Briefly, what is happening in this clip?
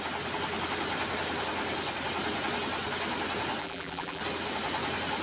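Sawmill machinery running steadily: the diesel engine driving the saw.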